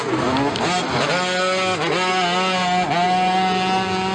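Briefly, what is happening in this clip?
Several small youth dirt bikes racing, their engines revving up and down in overlapping rising and falling whines.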